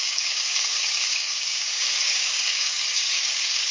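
Rounds of raw plantain frying in hot oil: a steady sizzle.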